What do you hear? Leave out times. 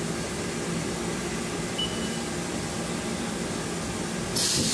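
Haas ST-15Y CNC turning center running a cycle with the door shut: a steady machine hum with a faint whine.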